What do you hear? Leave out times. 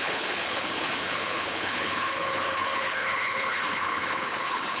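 Empty coal hopper cars rolling past: a steady rumble and clatter of steel wheels over the rail.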